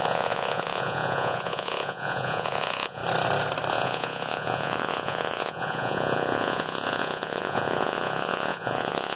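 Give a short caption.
Scroll saw running, its fine blade cutting an inside circle through a glued-up walnut-and-aspen plywood accent ring with the table set for a straight 90-degree cut. The cutting sound is steady.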